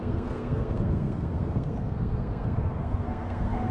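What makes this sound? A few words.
train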